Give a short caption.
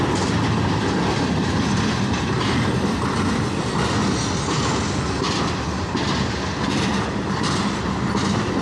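Freight cars of a manifest train rolling past close by: a continuous rumble of steel wheels on rail, with a steady run of clicks and clacks as the wheel trucks pass over rail joints, and a faint thin wheel squeal at times.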